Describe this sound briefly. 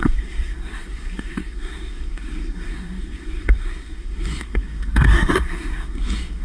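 Mountain bike riding fast down a leaf-covered dirt singletrack: steady rumble of the tyres and wind on the helmet camera's microphone, broken by sharp knocks and rattles as the bike jolts over bumps.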